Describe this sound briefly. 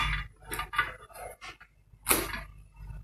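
Small plastic IV line parts, three-way stopcocks and caps, being handled and fitted together over a stainless steel tray: a handful of short clicks, clinks and light rattles with pauses between.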